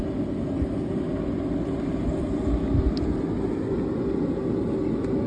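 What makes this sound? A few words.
rooster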